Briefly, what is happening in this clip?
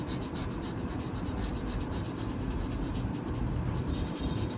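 Felt-tip marker scratching rapidly back and forth across paper, colouring in an area.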